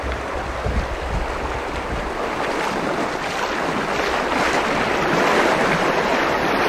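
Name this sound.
wading water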